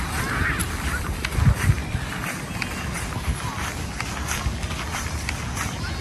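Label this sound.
wind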